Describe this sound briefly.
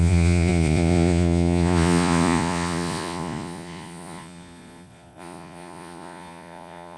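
Drag-racing vehicle engines at full throttle.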